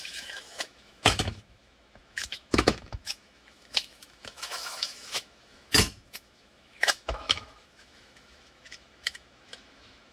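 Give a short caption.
Handling sounds of kydex being separated from a tape-wrapped gun mold and worked on a cutting mat.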